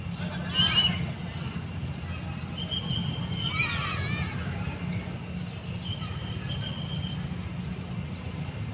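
Shouts from footballers carrying across an open grass pitch, the loudest about half a second in and another near the middle, with two long steady high tones a few seconds apart.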